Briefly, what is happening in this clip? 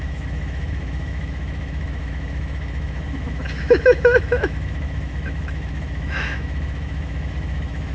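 Steady low hum of a car engine idling, heard from inside the parked car.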